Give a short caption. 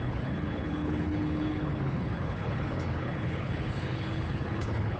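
Steady engine noise of a distant military airplane in flight, a continuous rumble with a low hum.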